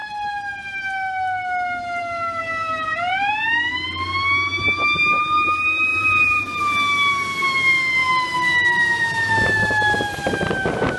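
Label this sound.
fire engine siren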